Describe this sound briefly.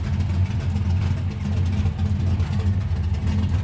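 LS V8 engine swapped into a Mazda RX8, idling steadily through its exhaust with no revving.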